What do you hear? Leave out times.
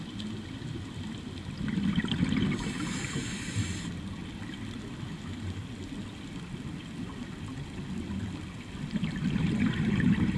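Scuba diver breathing through a regulator underwater.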